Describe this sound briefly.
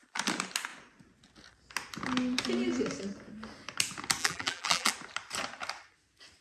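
Plastic dog-treat pouch crinkling as it is torn open and handled, in many short crackly bursts, with a few brief voiced notes in between.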